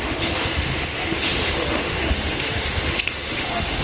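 Wind buffeting the phone's microphone as it moves along the road: a low, uneven rumble.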